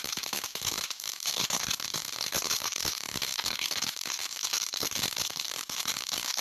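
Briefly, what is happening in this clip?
A sparkler fuse fizzing steadily.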